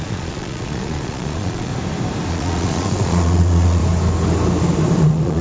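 Automatic car wash heard from inside the car: water spraying against the windshield and body as a steady hiss. A low hum from the wash machinery comes in about halfway through, and the level rises as the car moves under it.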